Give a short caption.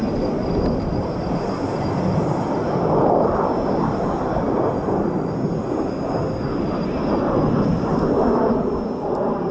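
Kawasaki T-4 jet trainers flying overhead, their jet engines making a steady rushing noise that swells and eases slowly. A thin, steady high tone runs above it.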